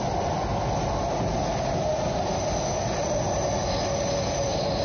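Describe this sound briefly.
MTR C-Train metro car running at speed, heard from inside the carriage: a steady rumble of wheels on rail with thin, high wheel squeal coming and going over it.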